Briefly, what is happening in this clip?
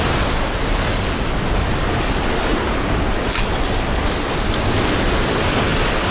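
Ocean swell surging and washing against a rock ledge, with wind buffeting the microphone.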